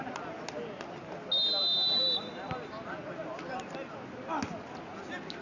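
Referee's whistle blown once about one and a half seconds in, a steady blast of under a second, over a background of crowd chatter; about three seconds later a volleyball is struck with a sharp smack.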